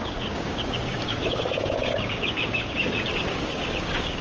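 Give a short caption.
Small songbirds calling faintly, with repeated short runs of rapid harsh notes.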